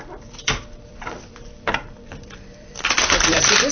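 A deck of oracle cards being shuffled by hand: a couple of separate card snaps about one and two seconds in, then a rapid run of flicking card edges near the end.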